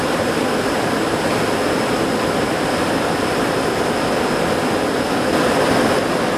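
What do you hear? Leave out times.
EDRO DynaWash three-pocket end-loader washer-extractor running: a steady rushing noise with a faint, high, steady whine.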